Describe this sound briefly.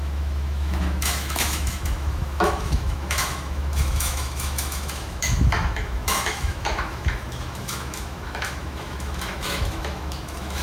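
Small metallic clicks and clinks from handling a 12-string guitar's tuning pegs, string and plastic string winder during restringing.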